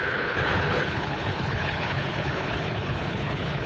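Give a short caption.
Airbus A220-100's geared turbofan engines running on the runway.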